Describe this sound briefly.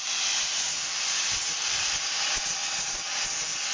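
Angle grinder with an abrasive disc grinding the steel of an axe head, a steady harsh hiss over the motor's whine.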